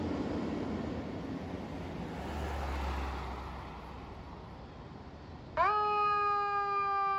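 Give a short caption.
Fire apparatus leaving the station.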